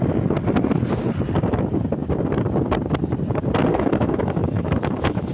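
Wind buffeting the microphone of a vehicle in motion, with road noise beneath: a loud, steady rumble broken by many short gusty crackles.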